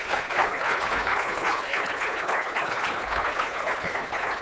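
An audience applauding: many people clapping together at a steady pace.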